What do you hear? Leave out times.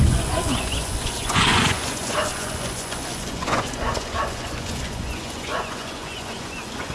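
A horse walking on grass, its hoofbeats faint.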